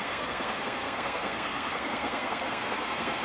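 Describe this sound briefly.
A long JR Freight container train passing, hauled by an EF210 electric locomotive: the steady rolling noise of the wagons' wheels on the rails.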